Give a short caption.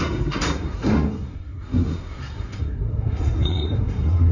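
Original 1970s Otis traction elevator: its doors finish sliding shut with a couple of knocks.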